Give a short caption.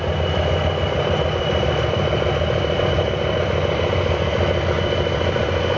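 A boat's engine running steadily: a loud, even low drone with a constant high whine above it.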